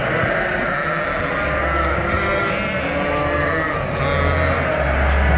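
A flock of sheep bleating, many calls overlapping, at feeding time as feed is poured into their trough.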